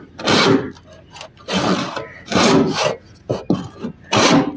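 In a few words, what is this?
scraping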